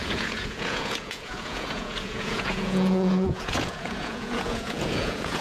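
Bees buzzing around their nest in the tree. About three seconds in, one flies close and gives a loud, steady buzz for about half a second. Leaves and branches rustle and snap throughout as they are handled.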